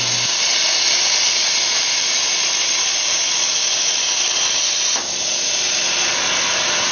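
CNC plasma cutter torch cutting a slot through flat steel bar: a steady hiss of the arc and air jet, with a brief dip about four and a half seconds in.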